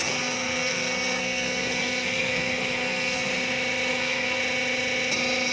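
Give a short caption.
Z purlin roll forming machine running steadily as the steel purlin feeds through its rollers and cutting head, a constant machine hum with several steady tones.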